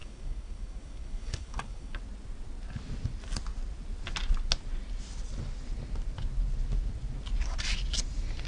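Hands handling strips of double-sided tape and clear plastic film on a craft table: scattered light clicks and taps, with a short crinkle of the plastic about seven and a half seconds in.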